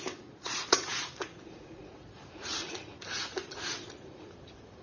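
Hand trigger spray bottle spritzing scent onto a fabric sofa cover: about five short hisses, a couple of them in quick succession near the middle, with faint clicks of the trigger.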